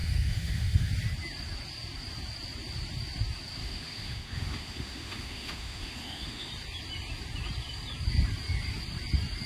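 Outdoor rural ambience: a steady high-pitched insect drone with faint bird chirps over an uneven low rumble.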